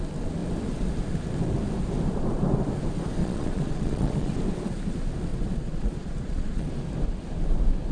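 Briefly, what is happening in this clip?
Thunder from a supercell rumbling almost without pause, swelling and fading in long rolls, over a steady hiss of rain.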